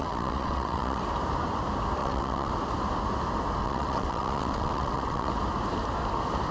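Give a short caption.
Steady rush of river water spilling over a low concrete dam or weir.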